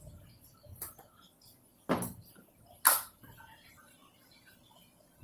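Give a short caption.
Steel plate knocking against a steel mixing bowl as chopped vegetables are tipped in.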